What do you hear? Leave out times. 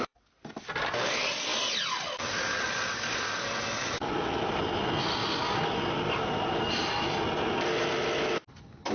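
Power saw running and cutting through a wooden board, in short edited clips with abrupt cuts between them.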